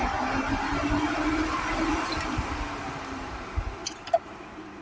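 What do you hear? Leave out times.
2008 Ford Edge's electric radiator cooling fan starting up and running, driven by a PWM test signal fed through the reconnected fan relay connector: the fan motor and relay work.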